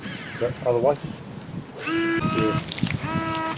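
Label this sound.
voices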